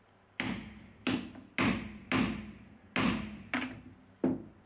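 Hammer blows driving a small metal pin into a plywood base: seven sharp strikes, each with a short ring, at an uneven pace of about two a second.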